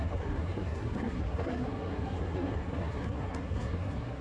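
Nankai 2000 series electric train running, heard from the front cab: a steady low rumble of wheels on the rails, with a few light clicks as it rolls over the tracks.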